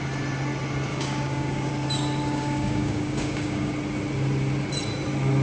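Holztek PRO-45A edge banding machine running in straight-edge mode, feeding panels through with a steady mechanical hum. A few sharp clicks come at irregular intervals over the hum.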